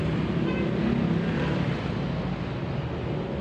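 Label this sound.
engine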